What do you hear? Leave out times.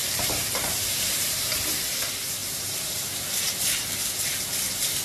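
Cubed pork sizzling as it sautés with diced onion in a nonstick pot, with a spatula scraping and clicking against the pot now and then.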